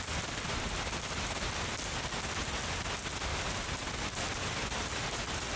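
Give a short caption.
Steady rain falling on a hard surface.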